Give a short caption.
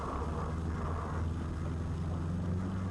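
Four-wheel-drive rally car's engine running hard at stage speed, heard from inside the cabin.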